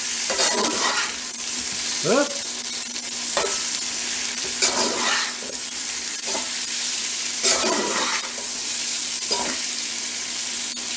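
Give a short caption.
Potato chunks frying in bacon grease and butter in a cast iron skillet, with a steady sizzle.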